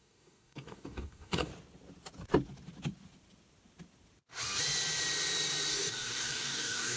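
A few knocks and clicks as the glued wooden pieces are handled and fastened with plastic spring clamps. Then a cordless drill drives wood screws into the clamped block: one steady run of about three seconds, then shorter bursts near the end.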